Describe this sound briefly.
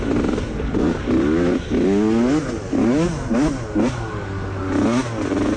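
Mini dirt bike's engine revving up and falling back again and again as it is ridden hard through deep mud, with knocks and clatter from the bike over the ruts.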